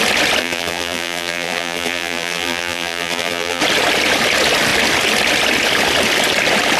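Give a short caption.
Small rocky stream trickling and splashing in a little cascade between boulders into a shallow pool: a steady, unbroken flow of water.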